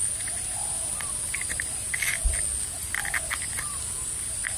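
Outdoor ambience: a steady high-pitched insect drone with short clusters of chirping animal calls. There is a single low thump about two and a half seconds in.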